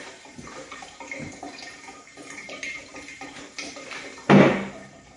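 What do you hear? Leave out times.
Water trickling and gurgling through a steam condenser on an electric brew kettle, with small irregular crackles.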